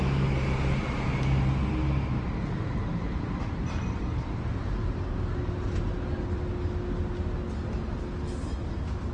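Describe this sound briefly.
City traffic.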